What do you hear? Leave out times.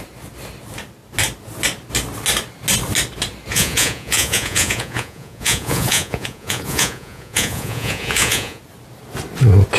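A 4-inch brayer rolled back and forth through bronze acrylic paint over a Gelli plate and stencils, making a rapid, clicky crackle in bursts, with two quieter pauses between rolls.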